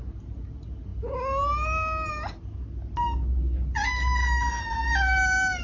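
Domestic cat meowing three times: a drawn-out meow that rises in pitch, a short chirp-like call, then a long meow that drops lower partway through. A steady low hum runs underneath.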